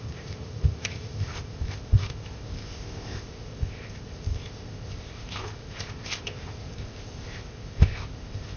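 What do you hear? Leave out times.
Pepper being added over a skillet of sausage gravy.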